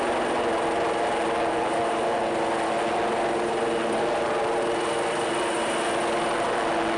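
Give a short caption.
AgustaWestland AW159 Wildcat helicopter flying low and hovering.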